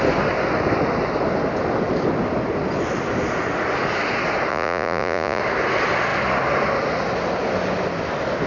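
Romanian 060-DA (LDE2100) Sulzer diesel-electric locomotive running steadily as it hauls a freight train slowly past, with wind noise on the microphone.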